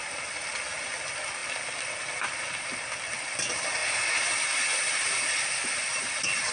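Onion and spice masala frying down in a metal karahi, giving a steady sizzle. From about three seconds in, a metal spatula stirs it: the sizzle swells, with scraping and a few sharp clinks against the pan.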